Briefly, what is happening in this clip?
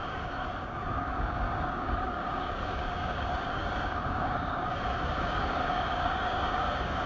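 Wind rushing over a camera microphone in paraglider flight, with a faint steady whistle underneath.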